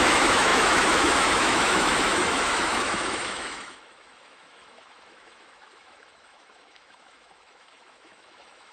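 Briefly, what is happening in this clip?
Steady sound of water pouring, like pool water features spilling into a pool.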